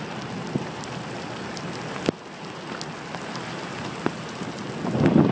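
Rain and wind in a thunderstorm: a steady hiss of rain with scattered raindrop ticks, and a sharp click about halfway through. Near the end a gust of wind buffets the microphone with a louder rumbling rush.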